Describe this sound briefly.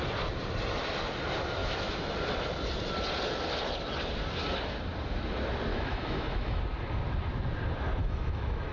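Boeing 757 jet airliner on final approach with its engines at low power.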